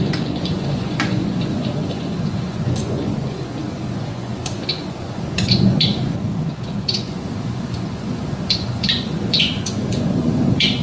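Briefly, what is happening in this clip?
Potato patties frying in hot oil in a wok, with a steady sizzle.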